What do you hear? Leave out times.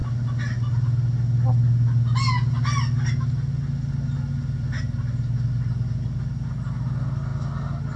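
Backyard chickens giving short calls several times.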